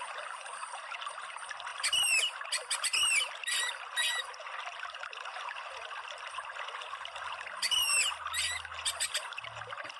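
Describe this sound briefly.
Orange-headed thrush singing over a steady sound of running water.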